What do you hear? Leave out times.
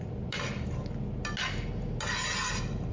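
Metal utensil stirring penne through a creamy pesto sauce in a non-stick frying pan.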